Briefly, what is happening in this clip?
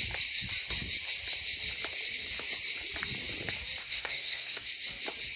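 Cicadas singing in the trees, a steady, high-pitched, finely pulsing drone, with footsteps on pavement underneath.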